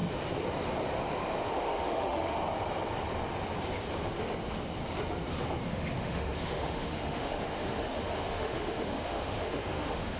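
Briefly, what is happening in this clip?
Container wagons of an intermodal freight train rolling past on the track, the wheels running over the rails in a steady, unbroken noise.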